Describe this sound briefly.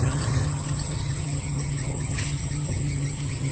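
Rural field ambience: faint insects chirping over a steady low rumble, with a thin steady high-pitched whine.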